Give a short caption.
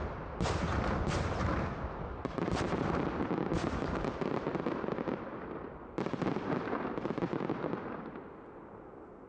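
Aerial firework shells bursting in a rapid barrage, one sharp boom after another with the echoes running together.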